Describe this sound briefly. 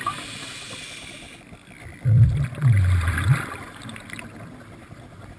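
Scuba diver breathing underwater through a regulator.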